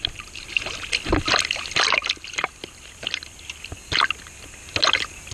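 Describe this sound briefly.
Shallow seawater sloshing and lapping against a camera held at the water's surface.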